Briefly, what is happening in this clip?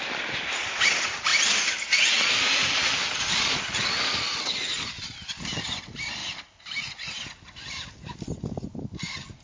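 Traxxas Summit RC truck's electric motor and gearbox whining, rising and falling in pitch with the throttle and dropping off briefly several times, with the tyres spinning on snow and ice.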